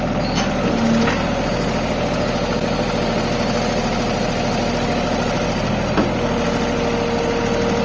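Mini excavator's Yanmar diesel engine running steadily while the hydraulic arm swings and carries an uprooted tree.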